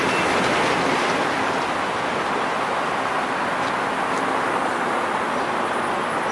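Road traffic driving over a railroad crossing: a steady wash of tyre and engine noise that eases a little over the first two seconds.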